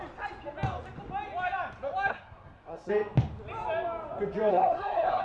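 Football kicked twice during play, sharp thuds about half a second in and, louder, about three seconds in, over voices calling across the pitch.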